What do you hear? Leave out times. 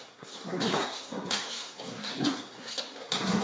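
A golden retriever puppy and a black Labrador playing: a quick run of short dog noises mixed with scuffling and clicks.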